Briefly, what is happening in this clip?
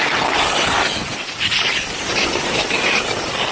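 Skis hissing and scraping over snow during a downhill run, the noise rising and falling in several waves.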